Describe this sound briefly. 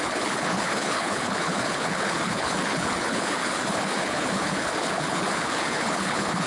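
Waterfall running: a steady, even rush of falling water.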